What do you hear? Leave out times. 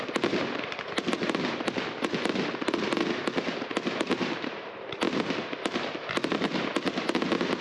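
A Spirit of 76 25-shot hammer cake firing.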